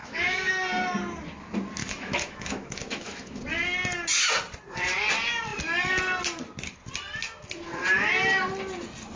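Golden chinchilla Scottish Fold cat meowing about five times in drawn-out, rising-and-falling calls while being held up under its forelegs. A brief, very loud burst of noise comes about halfway through.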